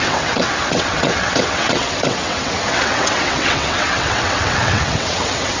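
Concrete pavers being tapped down into a pea-gravel bed to seat them: six sharp taps about three a second, then two lighter ones, over a steady background hiss.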